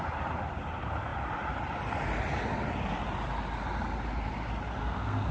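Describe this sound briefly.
City road traffic.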